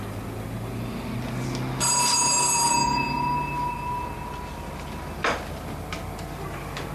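Electric doorbell ringing for about a second, one of its tones fading away over the next two seconds. A single sharp click follows a couple of seconds later.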